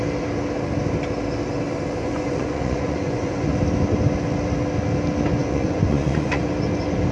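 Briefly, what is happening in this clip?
JCB backhoe loader's diesel engine running steadily while the backhoe arm digs, with a few sharp knocks along the way.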